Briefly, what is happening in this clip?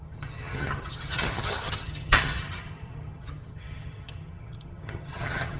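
Leatherworker's cutting knife (chaveta) drawn along a steel ruler through kraft-card pattern paper on a zinc sheet.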